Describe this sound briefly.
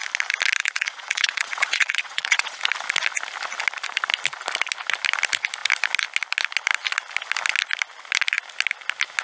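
Rain falling.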